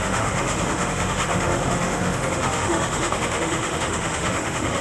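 Camper van driving: a steady engine hum and road rumble that hold an even level throughout.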